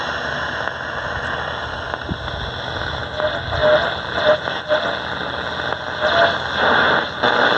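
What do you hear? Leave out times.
1950 Zenith Trans-Oceanic G500 tube shortwave receiver being tuned across the band: loud hiss and static that swells and drops as the dial moves, with short steady whistles now and then.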